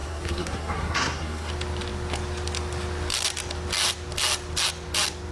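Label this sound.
ratcheting screwdriver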